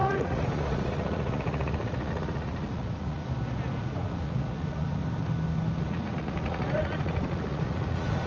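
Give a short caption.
Field-level sound of an outdoor soccer match: a steady low hum under an even background haze.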